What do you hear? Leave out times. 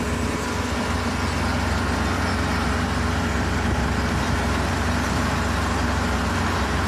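Kubota DR472 combine harvester's 72-horsepower diesel engine running steadily.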